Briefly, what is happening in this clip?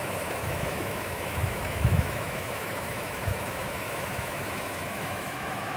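Steady rain falling in the countryside, an even hiss with no change in strength.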